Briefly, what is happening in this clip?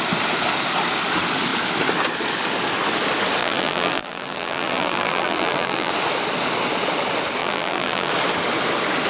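Water rushing steadily over a small cascade into a stream, a continuous full rush with a few brief dips in loudness.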